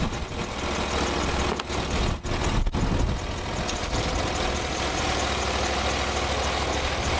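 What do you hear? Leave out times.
Gasoline engine of a Hud-son Slabber portable bandsaw mill running steadily under load as its band blade cuts through a dense red oak log.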